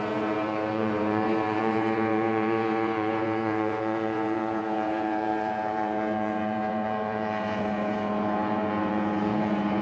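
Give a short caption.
Racing outboard hydroplanes running flat out on the water: a loud, steady high-revving engine whine made of several engine notes at once.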